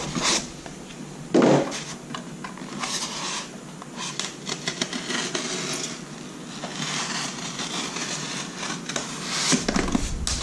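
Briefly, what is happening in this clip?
Cardboard and foam packaging being handled and opened: irregular rustling and handling noise.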